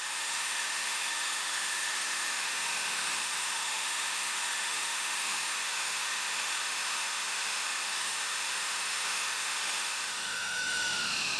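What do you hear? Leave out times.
Corded electric saw running continuously as it cuts into a tree stump.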